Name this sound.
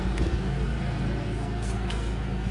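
cleaning cloth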